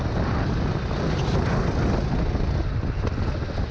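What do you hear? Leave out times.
Go-kart engine at racing speed, picked up by a camera mounted on the kart. It runs loud and steady, with a low rumbling note that wavers slightly.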